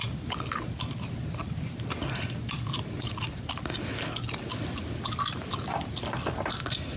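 Close-miked gum chewing: quiet, irregular mouth clicks, several a second.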